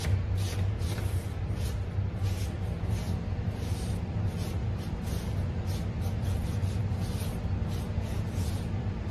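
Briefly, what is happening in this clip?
Soft, irregular brushing and dabbing strokes as white paint is worked onto a small wooden house cutout, over a steady low hum.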